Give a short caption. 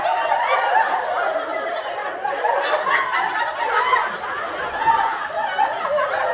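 Sitcom laugh track: a studio audience laughing and chuckling together, many voices overlapping at a steady level.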